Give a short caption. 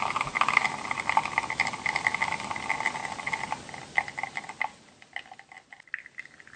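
Espresso shot pouring from a bottomless portafilter on a Linea Mini espresso machine: a steady crackling, sputtering trickle with a faint whine.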